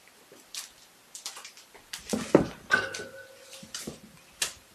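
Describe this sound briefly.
Cats pouncing and scrabbling on carpet after a wand toy: scattered light taps and rustles.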